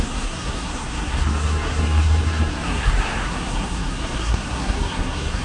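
Road traffic on a city street: a steady low rumble of engines and tyres, with a vehicle passing close and swelling louder about one and a half seconds in.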